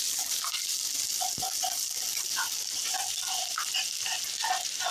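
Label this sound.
frying onions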